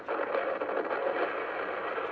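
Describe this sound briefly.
Radio-style static hiss with a narrow, old-broadcast sound, part of a mock emergency alert broadcast.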